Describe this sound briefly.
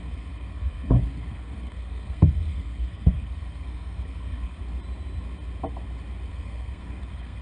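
Steady low drone of potato processing-line machinery, with a few short knocks as potatoes and debris are handled in a wooden bin.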